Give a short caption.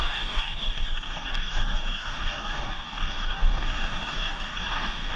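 Rocky Mountain Thunderbolt mountain bike rolling fast on a dirt forest trail: steady tyre and trail noise with constant small jolts and rattles.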